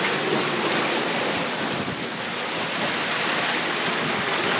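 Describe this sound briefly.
Wind buffeting the microphone over the rush and splash of waves along the hull of a sailboat under way in open sea.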